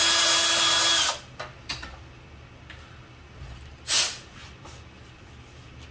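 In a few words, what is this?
drill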